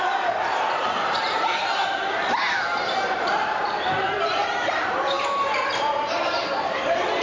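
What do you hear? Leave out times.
A basketball being dribbled on a hardwood gym floor amid steady chatter and calls from a crowd, echoing in a large gymnasium.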